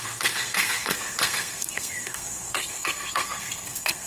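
Wooden baton striking the spine of a Glock field knife (the Glock 78, carbon-steel blade) to drive it down through a piece of hardwood. A rapid run of sharp wooden knocks, about three a second, pauses briefly midway and then picks up again.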